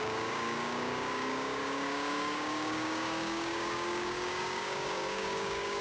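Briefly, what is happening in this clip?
Supercharged V8 of a 10-speed automatic Camaro ZL1 making a full-throttle dyno pull. The revs climb steadily with a high whine rising along with them.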